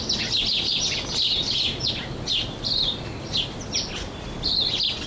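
Birds chirping: a quick, continuous run of short high chirps with brief gaps between them, over a faint background hiss.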